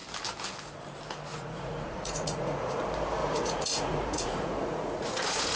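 Hands rummaging in clear plastic bags of small hardware: light clicks and clinks of small metal parts, with one sharper click about four seconds in, then the plastic bag crinkling more steadily near the end.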